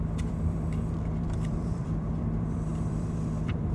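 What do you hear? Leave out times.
Road and engine noise heard inside a moving car's cabin: a steady low hum with a wash of tyre noise.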